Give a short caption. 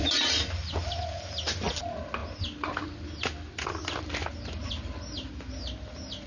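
Chickens clucking around the yard over the faint sizzle of small fish frying in oil in an iron pan on a wood fire.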